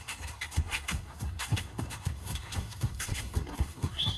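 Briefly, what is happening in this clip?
A ridden horse's hooves beating a quick, even rhythm on grass as the horse is put into its gait.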